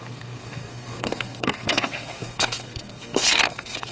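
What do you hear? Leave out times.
Irregular short scuffs, taps and rustles from a Himalayan kitten scrambling and pouncing on a vinyl floor, in bunches with pauses between, over a steady low hum.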